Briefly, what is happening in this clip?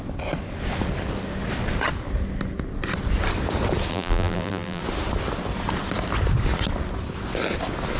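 A hollow plastic pigeon decoy being handled and fitted onto its plastic stake: scattered sharp clicks and knocks of plastic on plastic. Clothing rustles and footsteps on soft soil run under them.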